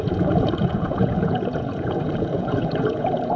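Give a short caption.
Scuba diver breathing through a regulator underwater.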